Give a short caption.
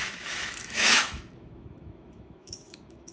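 Airsoft BBs clicking one by one into a gas blowback AK magazine as they are pushed in from a tube speed loader.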